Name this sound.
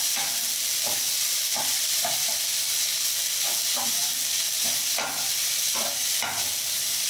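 stir-frying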